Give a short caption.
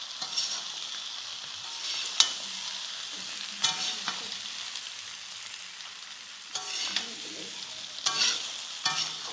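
Chicken and potato pieces sizzling in oil in a wok, with a metal spoon scraping and knocking against the pan as they are stirred.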